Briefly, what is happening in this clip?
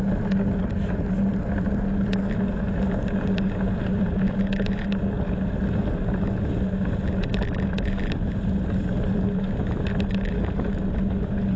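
Steady loud rumble of a gravel bike riding over rough ground, its tyres and frame rattling, with scattered small ticks and clatters throughout and wind on the microphone.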